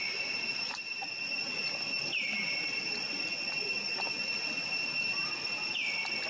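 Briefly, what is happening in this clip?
Outdoor ambience: a steady high-pitched insect drone.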